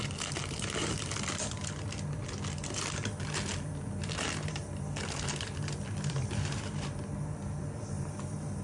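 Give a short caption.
Foil tea-pod sachet crinkling and tearing as it is handled and opened, with a couple of sharp clicks among the crackle.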